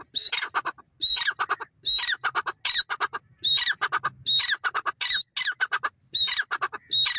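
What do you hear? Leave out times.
Grey francolin (teetar) calling.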